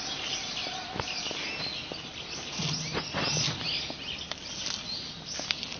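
Outdoor ambience: small birds chirping over and over in the background, with scattered soft ticks of footsteps on the paved, leaf-covered path and a brief low hum about two and a half seconds in.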